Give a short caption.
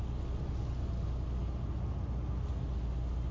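Engines of a large powered passenger catamaran running with a steady low drone, heard from the open deck, with some light water and wind hiss over it.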